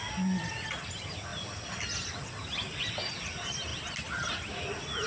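Birds chirping and calling over a steady outdoor background hiss, with a few sharp clicks.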